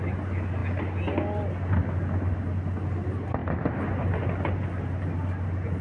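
Distant fireworks display, a string of separate bangs over a steady low rumble, with people's voices mixed in.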